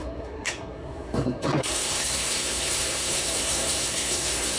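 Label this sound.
water tap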